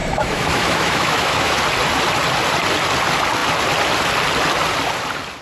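Small cascading woodland waterfall: water rushing steadily over mossy rocks, which fades out about five seconds in.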